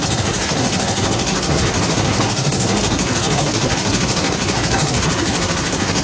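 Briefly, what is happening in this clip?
The diesel engine of a wooden river boat running steadily under way, with a rapid, even knocking beat.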